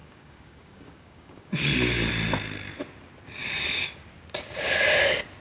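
A person making quiet breathy vocal effects to voice a toy figure: a low, rough breath about one and a half seconds in, then two short hissing breaths.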